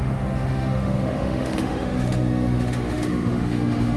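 Expressway traffic passing close by, led by a diesel truck engine running with a steady note, with a few short rattles in the middle.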